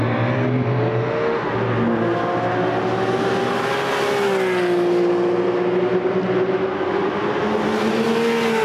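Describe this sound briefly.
Sports cars lapping a race circuit at high revs.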